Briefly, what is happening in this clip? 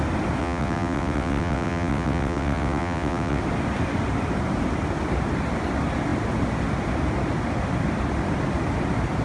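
Steady, loud rushing roar of a blast furnace during a tap: molten iron pouring from the opened tap hole and running down the cast-house runner, sparks showering.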